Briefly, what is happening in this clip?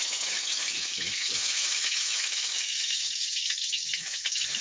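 Food frying in hot oil in a kadhai, a loud steady sizzle that starts abruptly, with the metal spatula knocking and scraping in the pan now and then.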